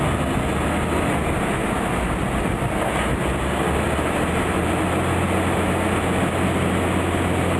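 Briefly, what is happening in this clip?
Diesel locomotives running in a shop yard: a steady, loud engine rumble.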